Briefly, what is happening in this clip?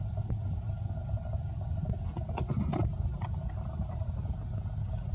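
Steady low rumble with a faint steady hum over it, broken by a few short clicks and squeaks.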